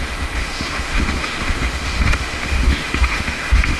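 Mountain bike tyres rolling and crunching over loose gravel, with irregular small clicks and crackles, over a low wind rumble on the microphone.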